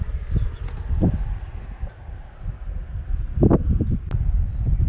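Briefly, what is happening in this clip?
Footsteps knocking on stony ground.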